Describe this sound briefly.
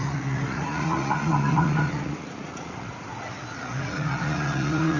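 Motorcycle engine revving in three held pulls.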